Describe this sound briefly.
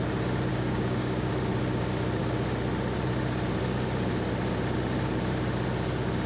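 Cessna 140's single piston engine and propeller running at a constant, steady drone, heard from inside the cockpit.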